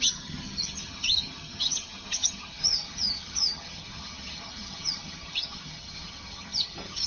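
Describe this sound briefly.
Male crimson sunbird (sepah raja) chattering: a rapid, irregular string of short, sharp, high-pitched call notes, most of them quick downward slurs.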